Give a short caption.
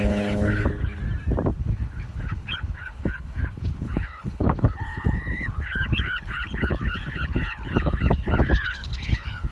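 A flock of birds calling over and over in a harbour.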